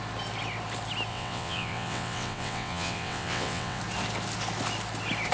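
A horse's hooves clip-clopping at a walk, a few scattered steps over a steady low hum, with short high chirps coming and going.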